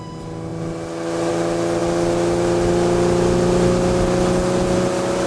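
Motorboat engine running at speed with the rush of water from the hull, growing louder over the first couple of seconds as the boat accelerates, its note rising slowly.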